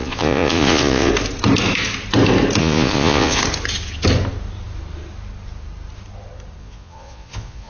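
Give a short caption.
Thick freezer frost being scraped and chipped off with a hand tool: crunching, scratching strokes with sharp knocks as the tool hits the ice.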